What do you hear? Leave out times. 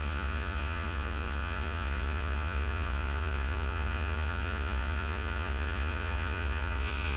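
Engine of a small open aircraft running steadily in flight.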